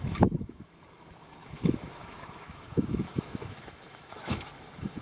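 Wind buffeting the microphone in irregular low thumps and rumbles, with a few sharp clicks.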